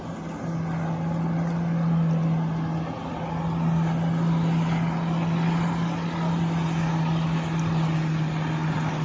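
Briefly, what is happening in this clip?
Jet ski engine held at steady high revs to drive a flyboard's water jets through its hose: a steady drone at one pitch, dipping slightly in loudness now and then, over a rushing noise of water spray.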